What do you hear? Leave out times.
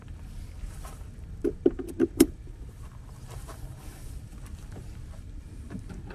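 Scattered clicks and knocks of handling: a garden hose with a brass fitting being uncoiled and fitted onto a tankless water heater's water inlet.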